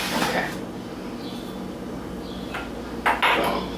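Hands mixing flour into bread dough in a mixing bowl: a soft rustle at first, then one sharp knock a little over three seconds in, over a steady low hum.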